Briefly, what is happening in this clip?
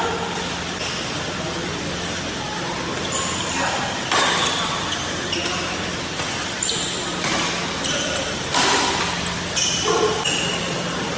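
Badminton doubles rally: a string of sharp racket strikes on the shuttlecock and short high squeaks of shoes on the court mat, with a few brief shouts from the players and a steady low hum underneath.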